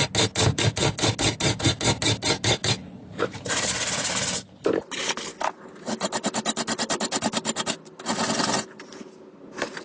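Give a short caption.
Hand file rasping back and forth on a steel clutch arm held in a vise, shaping the built-up MIG weld around the pivot hole.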